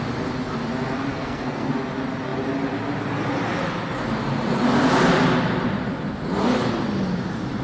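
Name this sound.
racing car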